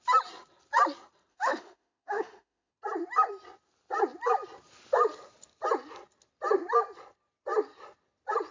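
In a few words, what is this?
dog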